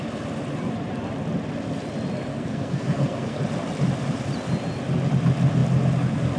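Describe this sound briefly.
Boat engines running at low speed, a steady low drone from a sailboat motoring through a harbour channel and from idling jet skis.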